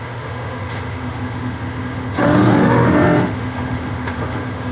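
Steady hum of a locomotive cab with the windscreen wiper sweeping, with faint clicks. About two and a half seconds in, a loud buzzing tone lasts about a second.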